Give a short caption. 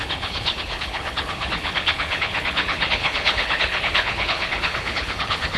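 Steam locomotive approaching under steam, a rapid, even exhaust beat growing steadily louder as it nears.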